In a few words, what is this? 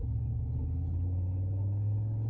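truck engine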